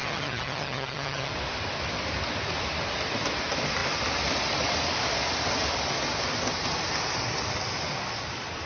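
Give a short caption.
Model freight train rolling along the layout's track.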